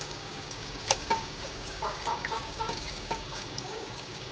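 Hands kneading sliced beef in a wet, sticky marinade of sauces and cornflour in a clay pot: soft squelches and scattered clicks, with two sharper clicks about a second in.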